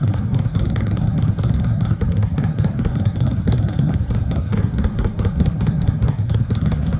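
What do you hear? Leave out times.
Harley-Davidson Milwaukee-Eight 114 V-twin, fitted with an S&S 475C cam and a Fuel Moto 2-into-1 exhaust, idling steadily and loudly with no revving.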